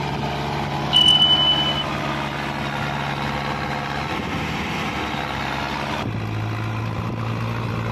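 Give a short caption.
Mahindra Arjun Novo 605 DI 4WD tractor's diesel engine running steadily under load as it drags a fully loaded trolley through deep mud.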